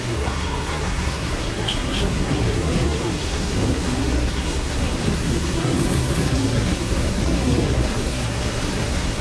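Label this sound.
rain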